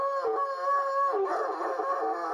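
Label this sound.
dog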